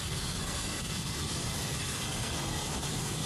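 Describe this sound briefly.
Jet engines of a twin-engine widebody airliner running at taxi power: a steady rushing whine with a low rumble underneath.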